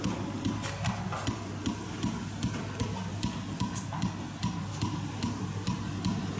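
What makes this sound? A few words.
PEMF therapy device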